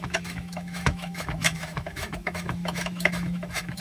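Irregular small clicks and taps of 3D-printed plastic robot-neck parts being handled and fitted together, the sharpest about a second in, over a steady low hum.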